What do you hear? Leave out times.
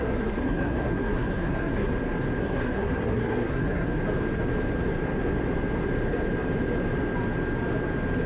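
Inside a Taipei Metro train car drawing alongside a station platform and coming to a stop: a steady low rumble of the running train, with a thin, steady high whine throughout.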